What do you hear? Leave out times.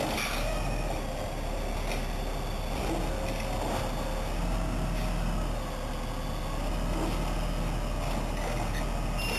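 Peterbilt refuse truck with a Wayne Curbtender automated side-loader body: the engine runs loud and revs as the hydraulic arm grabs, lifts and dumps a wheeled trash cart, with repeated clanks and bangs of the cart and arm.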